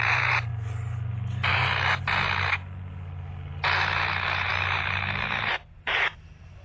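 A vehicle engine running with a steady low hum that cuts off suddenly near the end, under repeated bursts of static-like hiss that start and stop abruptly.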